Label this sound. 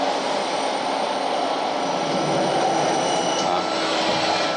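CNC lathe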